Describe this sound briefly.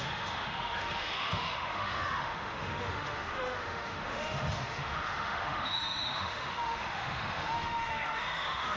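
Indoor volleyball match in a large, echoing gym: a steady din of players' and spectators' voices, with the ball thudding off hands and floor and athletic shoes squeaking on the court.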